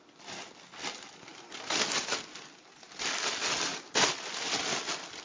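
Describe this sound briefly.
Plastic bags crinkling and rustling in irregular loud bursts as ferrets burrow into and wrestle with them.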